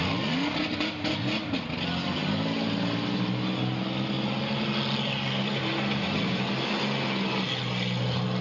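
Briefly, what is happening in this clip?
Demolition derby cars' engines revving up and down over and over as they ram each other.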